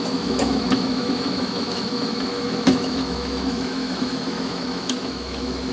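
Toroidal transformer winding machine running steadily as it lays copper wire onto the core: a steady hum with a thin high whine and a few light clicks.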